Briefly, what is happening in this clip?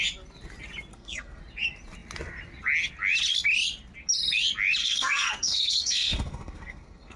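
House crows calling in loud bouts of harsh caws, several birds overlapping at times, with quieter gaps between the bouts and some higher, chirpier calls mixed in.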